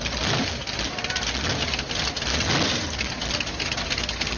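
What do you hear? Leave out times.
Boss Hoss motorcycle's 632 cubic-inch V8 engine idling steadily, with a lumpy, knocking rumble.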